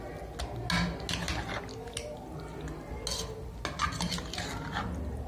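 A spoon stirring chaap pieces through a wet curd and spice marinade in a bowl, with irregular clinks and scrapes against the bowl; the sharpest clink comes about a second in.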